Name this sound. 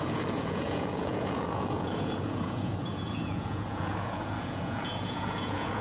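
helicopter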